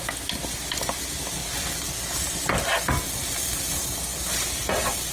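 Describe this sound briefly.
Shrimp and chopped herbs sizzling in a frying pan as a bamboo spatula stirs them, with sharp knocks of the spatula against the pan.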